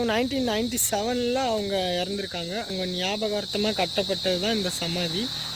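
Steady high-pitched drone of insects behind a man talking.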